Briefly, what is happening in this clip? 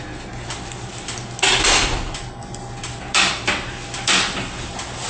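A few short knocks and clatters of kitchenware.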